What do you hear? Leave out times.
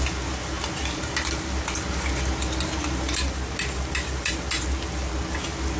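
A spoon or spatula stirring food frying in a pan: sharp taps and scrapes of the utensil against the pan over a steady sizzle.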